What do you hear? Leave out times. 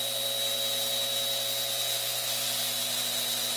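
Bosch GET 75-150 random orbit sander running steadily with a high whine while its pad sands white paint off a pine board.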